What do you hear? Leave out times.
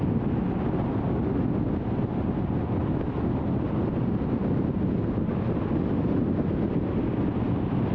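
Steady road and wind noise of a car cruising on a freeway, an even rush with no changes.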